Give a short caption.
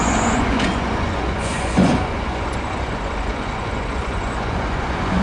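Heavy diesel earthmoving machinery running steadily, with scattered clanks and a few short hisses of air.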